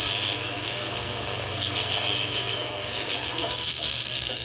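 Abrasive finishing wheel on a jeweler's rotary handpiece running and rubbing against the gold bezel of a ring in short scratchy spells: one at the start, one about two seconds in, and a longer one near the end. A low steady hum runs underneath.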